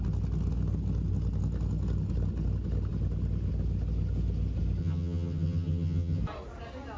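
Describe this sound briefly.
Pickup truck engine idling with a loud, deep, steady rumble.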